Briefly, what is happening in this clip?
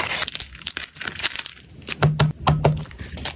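Dry hamster snacks (pellets, puffed rice and small biscuits) clicking and clattering as they are handled and dropped into hard plastic boxes, with plastic snack bags crinkling. A dense run of small clicks and rustles, broken by a few short pauses.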